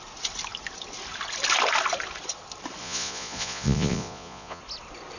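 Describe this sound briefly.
Collapsible mesh keep net being handled at the edge of a shallow rocky pool.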